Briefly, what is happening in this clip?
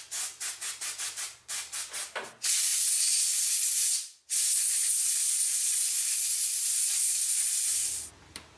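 Aerosol carburetor cleaner sprayed through its straw, hissing: after quiet handling of small carburetor parts, a rapid run of short squirts.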